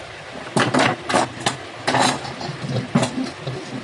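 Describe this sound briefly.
Handling noise on a wooden workbench.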